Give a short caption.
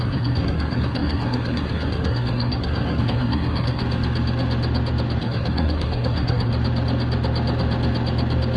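Milling machine running, its cutter head spinning over an aluminium jet ski cylinder deck during a decking pass. It makes a steady hum with a fast, even ticking on top.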